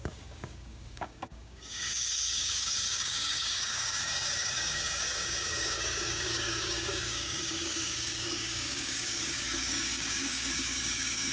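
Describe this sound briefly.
A few light clicks of plastic toy pieces being handled.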